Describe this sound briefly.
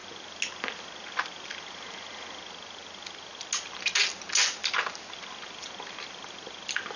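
Wet mouth sounds from sucking a Toxic Waste sour hard candy: scattered short lip smacks and tongue clicks.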